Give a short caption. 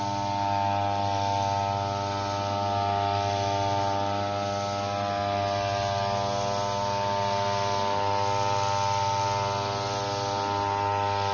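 Backpack brush cutter's petrol engine running steadily at one even pitch while its head cuts grass.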